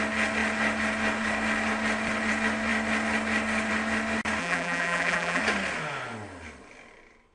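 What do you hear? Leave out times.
Electric countertop blender running steadily at high speed, whirling eggs, sugar and oil into a liquid batter in its glass jar.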